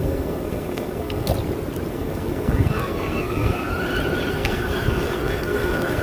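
Steady low rumble of wind and water around a small fishing boat, with a few low knocks. About two and a half seconds in, a steady high whine joins, dipping briefly in pitch before holding level.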